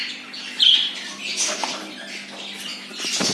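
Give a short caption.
Caged budgies chirping and squawking.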